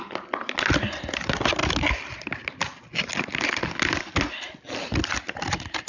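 Clear plastic toy packaging crinkling and crackling in the hands as it is unwrapped: a dense, irregular run of sharp crackles and rustles.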